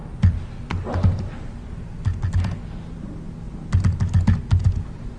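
Typing on a computer keyboard: faint keystrokes in a few short runs, with pauses between them.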